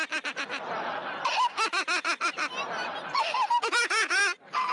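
A woman laughing hard, in quick runs of ha-ha-ha that go on almost without a break, with a short pause near the end.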